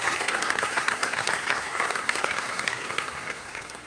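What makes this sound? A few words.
applause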